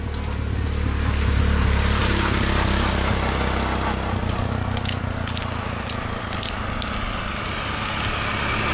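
A motor vehicle passing by, its engine noise swelling to a peak about two seconds in and then fading, with a second vehicle approaching and passing near the end.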